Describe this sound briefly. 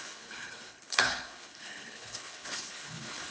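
Clear plastic bags rustling and crinkling as whole raw fish are pulled out of them.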